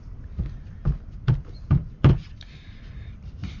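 Hands pressing and patting a folded damp paper towel down onto a plastic folding table: about five dull knocks in the first two and a half seconds, the last one the loudest.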